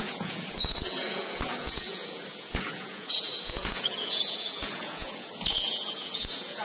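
Basketball bouncing on a gym court, single bounces and quick runs of dribbles, mixed with many short, high sneaker squeaks from players moving on the floor.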